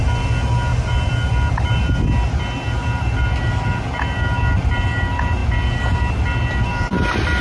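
A railroad crossing's new Western-Cullen-Hayes bell ringing steadily over the low rumble of a freight train's cars rolling through, with a few sharp clanks from the cars. A little over six and a half seconds in, the train sound turns abruptly louder and fuller.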